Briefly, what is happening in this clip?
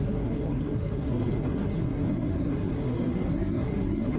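Cabin noise of a Boeing 737-800 rolling slowly on the ground, its CFM56 turbofan engines running steadily at low power, heard as an even low rumble.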